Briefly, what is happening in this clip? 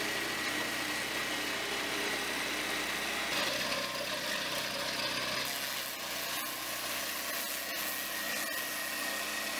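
Small petrol engine of a portable circular-blade log sawmill running steadily as it saws timber, with a steady high whine over the engine noise.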